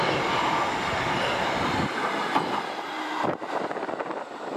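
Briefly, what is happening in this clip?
A metro train runs into an underground station, making a loud steady rumble with thin squealing from its wheels.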